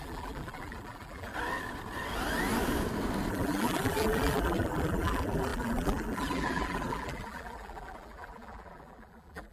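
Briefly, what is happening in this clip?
Traxxas X-Maxx RC monster truck on 8S, heard from a camera mounted on its body: the brushless motor and drivetrain whine rises and falls in pitch over tyre and road noise.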